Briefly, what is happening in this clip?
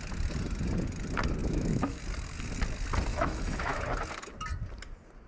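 Radon Swoop enduro mountain bike rolling fast down a rough, rocky dirt trail: tyre and trail rumble with rattling and sharp clicks as the wheels hit rocks and roots.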